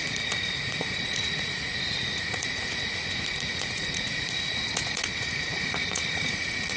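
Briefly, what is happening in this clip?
Night chorus of crickets and other insects trilling steadily, with scattered sharp clicks and pops over it.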